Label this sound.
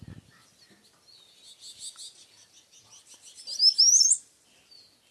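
songbird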